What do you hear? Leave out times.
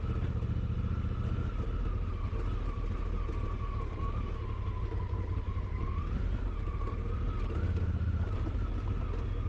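Honda Africa Twin CRF1000L's 998 cc parallel-twin engine running as the adventure bike is ridden off-road over a rough dirt trail, its note wavering slightly up and down with the throttle.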